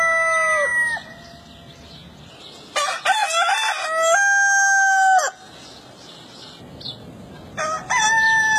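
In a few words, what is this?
rooster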